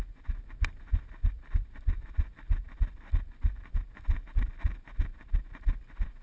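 Running footsteps, about three heavy thuds a second, picked up by a body-worn camera that jolts with each stride.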